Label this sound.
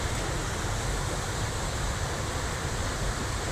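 wind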